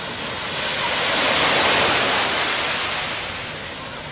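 Small sea waves washing onto the beach, one wash swelling about a second in and slowly fading away.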